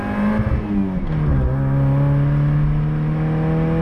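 Carbureted Ford Escort engine, fitted with a higher-lift Pointer GTI camshaft, accelerating hard, heard from inside the cabin: the revs climb, drop sharply at a gear change about a second in, then climb steadily again in the next gear.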